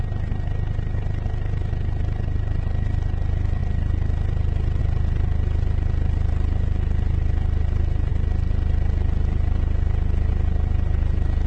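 Helicopter cabin noise: a steady low drone from the rotor and engine with a fast throb, and a thin steady whine above it.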